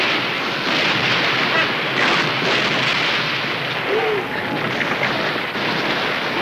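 Dense battle noise: continuous musket fire and explosions, with men's shouts and yells rising briefly above it.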